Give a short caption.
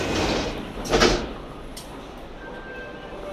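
Kintetsu electric train rolling slowly into the platform close by.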